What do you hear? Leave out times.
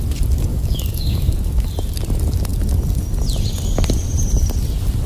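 Soft, scattered taps and clicks from a pen and paper being handled on a desk, over a low steady rumble, with a few faint high squeaks that drop in pitch.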